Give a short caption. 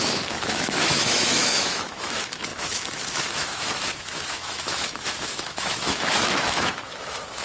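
Nylon pump sack being pressed down to push air into an inflatable sleeping mat.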